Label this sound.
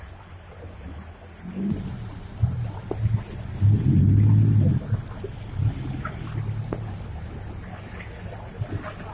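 car engine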